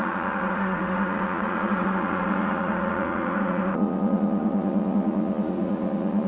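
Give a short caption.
Large hanging gong played with soft mallets: a sustained, even wash of many overlapping tones over a strong low hum.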